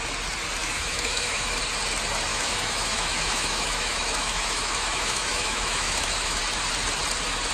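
KATO N gauge model train of the E001 Shiki-shima rolling past on its track: a steady hiss of the small wheels running on the rails, growing slightly louder about half a second in.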